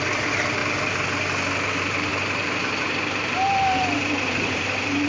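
Heavy diesel engines idling steadily, from the excavator and the flatbed truck carrying it. About three and a half seconds in, a short high squeal falls in pitch.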